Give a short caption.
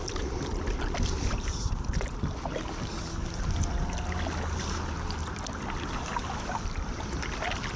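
Wind rumbling on the microphone over water splashing and dripping around a kayak as it is paddled.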